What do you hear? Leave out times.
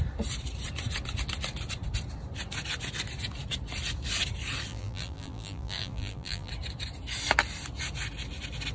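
Stiff paintbrush scrubbing white paint onto rough cast concrete, a run of rapid, irregular scratchy brush strokes, over a steady low rumble.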